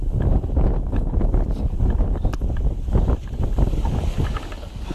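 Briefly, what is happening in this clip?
Gusty wind rumbling on the camera microphone, with scattered clicks and rustles throughout.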